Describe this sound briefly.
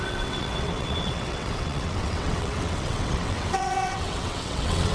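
Busy city street traffic.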